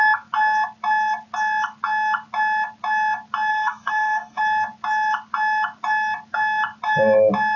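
Simulated alarm buzzer of an emergency fire pump control panel, beeping steadily about twice a second: the overload trip alarm, sounding because the thermal overload relay has tripped on an overloaded pump motor.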